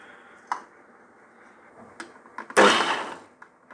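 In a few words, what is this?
mixer grinder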